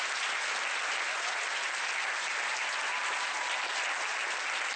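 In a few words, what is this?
applause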